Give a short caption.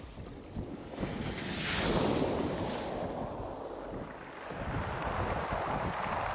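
Storm surf on the Baltic washing around the legs of someone standing in the shallows, with wind buffeting the microphone.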